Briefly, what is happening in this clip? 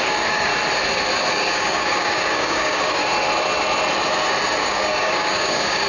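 Handheld hair dryer running steadily at a constant pitch and level, blowing on long hair to brush out a hairspray hold.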